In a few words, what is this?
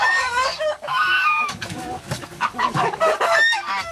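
chicken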